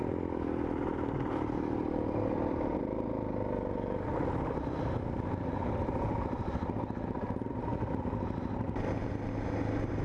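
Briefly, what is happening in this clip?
Single-cylinder dual-sport motorcycle engine running under varying throttle on a rough, rocky trail.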